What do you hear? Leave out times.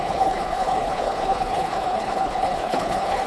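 Canister gas lantern burning with a steady, even hiss from its lit mantle, with a few faint ticks.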